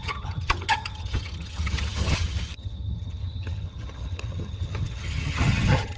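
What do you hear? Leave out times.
Trials bike hopping across boulders: sharp knocks of the tyres and bike landing on rock.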